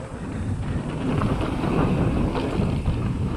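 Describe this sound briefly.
Mountain bike riding fast down a dry dirt trail: wind buffets the microphone over the tyres on loose dirt and the rattle of the bike over bumps, the noise rising and falling with speed.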